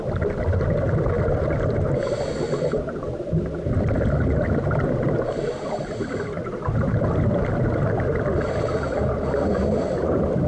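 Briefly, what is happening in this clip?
Scuba regulator breathing underwater.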